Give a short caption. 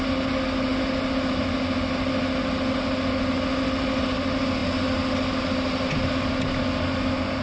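Diesel engine of a Hyundai R215L Smart Plus crawler excavator running steadily under hydraulic load as it digs and loads rock, its pitch wavering briefly now and then. A few short knocks come through.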